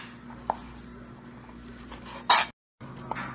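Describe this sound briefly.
Kitchen knife cutting slices of white bread into cubes, its blade knocking on the cutting board in irregular sharp taps.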